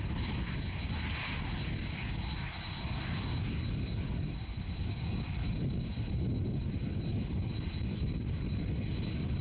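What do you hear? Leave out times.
Boeing 767 freighter's twin jet engines running at taxi power over a low rumble.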